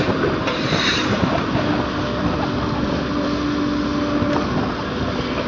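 Komatsu PC130 hydraulic excavator's diesel engine running steadily under load while the boom swings and lowers the bucket, with a faint steady hum over the rumble.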